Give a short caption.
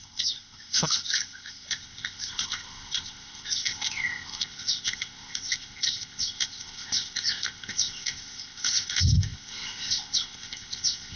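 Close-up biting and chewing of raw green mango: a steady stream of crisp crunches and wet clicks.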